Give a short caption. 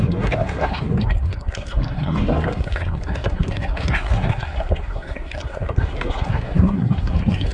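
Canoe being paddled across a lake.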